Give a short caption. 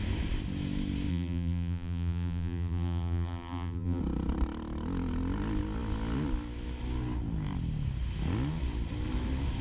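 Kawasaki KX450F's single-cylinder four-stroke engine at racing load, revving up and falling back again and again as the rider accelerates, shifts and rolls off.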